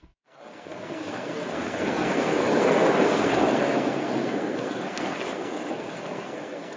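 Sea water rushing and washing, swelling to a peak about two and a half seconds in and then slowly fading.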